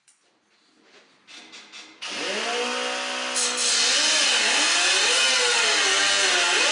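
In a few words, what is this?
cutoff tool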